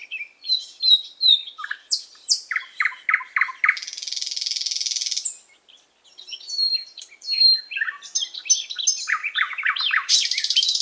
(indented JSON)
{
  "title": "Lithuania, at Gimziskiai mound",
  "date": "2011-05-30 16:00:00",
  "description": "Bush full of singing",
  "latitude": "55.44",
  "longitude": "25.63",
  "altitude": "147",
  "timezone": "Europe/Vilnius"
}